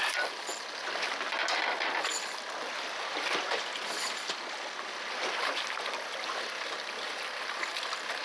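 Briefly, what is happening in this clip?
Steady wind-and-sea hiss around a small fishing boat, broken by a few short, louder noises.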